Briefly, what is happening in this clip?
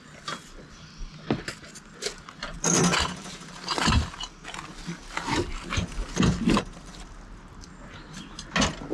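Intermittent clanks, knocks and scraping from the steel frame of a Rima RS31G sawmill sawhead being handled and tipped upright, mixed with plastic wrap crinkling.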